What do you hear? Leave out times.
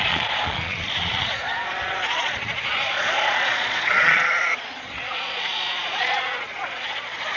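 A large flock of Icelandic sheep crowded together in a pen, bleating without pause, many calls overlapping one another.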